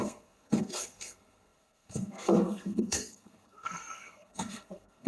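Irregular knocks, bumps and rubbing of cardboard game boxes being handled and pulled from a shelf, heard through a video-call microphone.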